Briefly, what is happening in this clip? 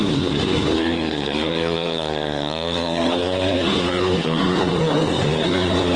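Propeller engines of radio-controlled aerobatic model airplanes flying, one hanging in a nose-up hover, their pitch rising and falling constantly as the throttle is worked.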